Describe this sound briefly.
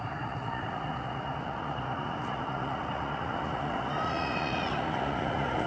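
Pakistan Railways GE U20C diesel-electric locomotive pulling a passenger train out of the station.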